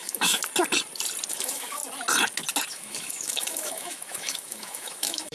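A man rinsing charcoal out of his mouth over a pot of water: several short spits and splashes, the loudest about two seconds in, with water dripping into the pot.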